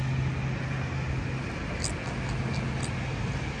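A pigfish grunting while held out of the water: a low, steady drone that fades about two seconds in and comes back near the end.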